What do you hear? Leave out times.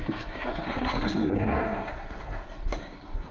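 Northern pike thrashing and splashing at the surface beside a canoe as it is netted, with scattered sharp knocks. The splashing comes in bouts.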